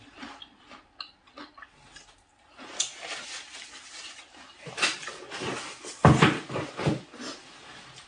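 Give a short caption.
A person chewing with small wet mouth clicks.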